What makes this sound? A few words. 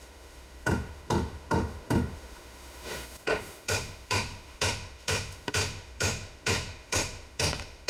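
hammer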